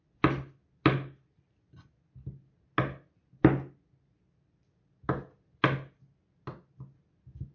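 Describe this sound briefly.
Chef's knife dicing cooked potatoes on a wooden cutting board.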